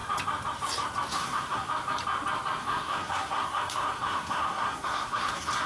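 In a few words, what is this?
animal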